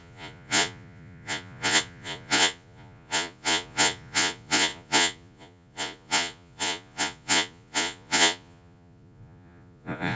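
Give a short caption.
Thread being wound by hand onto a small sewing-machine bobbin, because the machine can't wind it.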